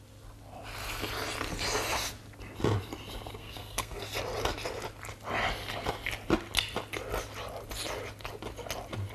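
Eating sounds: biting into and chewing a fried chicken drumstick coated in spicy buldak sauce, with crackly clicks and sticky mouth noises. The loudest stretch comes about half a second in and lasts a little over a second.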